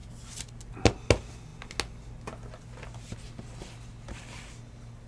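Hands handling a trading card in a rigid plastic holder on a table: two sharp clacks about a quarter second apart, a lighter one shortly after, then small taps and a brief rustle, over a low steady hum.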